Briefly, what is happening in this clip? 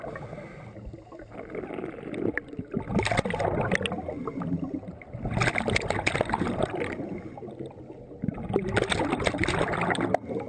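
Scuba regulator exhaust underwater.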